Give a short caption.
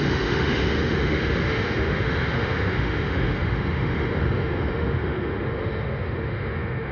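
Airbus A319 jet engines.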